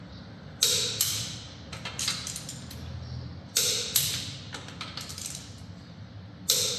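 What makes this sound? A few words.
torque wrench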